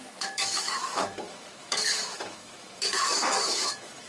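Metal spoon stirring and scraping freshly cooked yellow sweet rice around a metal kadai, in about four rough strokes with small clicks of metal on metal, the longest stroke near the end. The rice is being turned to check that it is done.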